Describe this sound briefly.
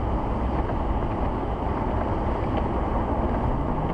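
Steady in-cabin road noise from a 2008 Ford Crown Victoria Police Interceptor cruising on a wet highway: tyre hiss on wet pavement over the low hum of its V8.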